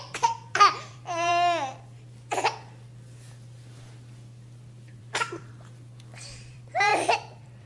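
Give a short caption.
A baby laughing in repeated bursts of high giggles and squeals, over a steady low hum.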